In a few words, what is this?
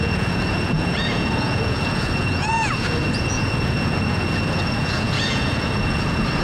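animal calls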